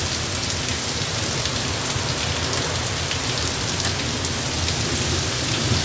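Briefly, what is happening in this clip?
Hurricane Zeta's heavy rain pouring down steadily, driven by gusting wind through the trees, the rush swelling and easing in waves.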